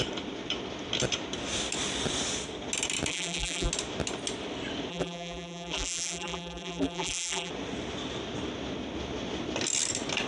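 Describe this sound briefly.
Socket ratchet wrench clicking in short runs as the bolts of a motorcycle exhaust mount are driven in. Scattered metal clinks and knocks of tools and parts come in between.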